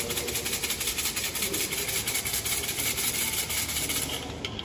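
Siam si fortune sticks rattling in their cylinder as it is shaken fast, about ten clatters a second, to make one numbered stick fall out. The rattling stops about a second before the end.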